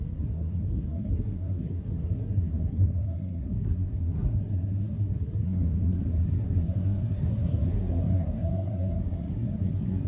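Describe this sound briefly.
Steady low rumble of a car driving on a wet road, heard from inside the cabin.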